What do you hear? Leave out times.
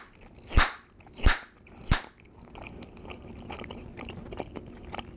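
Gum chewed close to the microphone with a steady patter of small clicks, broken by loud sharp gum pops.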